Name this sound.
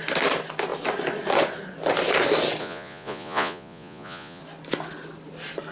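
plastic bag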